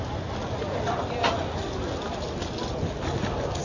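Footsteps on the dock, faint knocks at a walking pace, with people talking in the background.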